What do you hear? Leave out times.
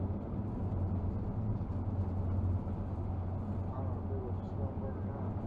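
Vehicle interior noise while cruising on the highway: a steady low engine drone under constant road and tyre noise, heard from inside the cab.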